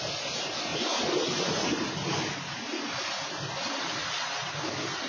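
Norfolk Southern freight train passing close by: diesel locomotives going past, then hopper cars rolling over the rails, a steady rushing rumble with no horn.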